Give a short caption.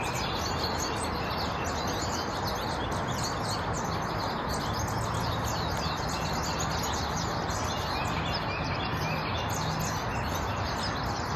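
Outdoor ambience: a steady background hiss with frequent short bird chirps and calls throughout.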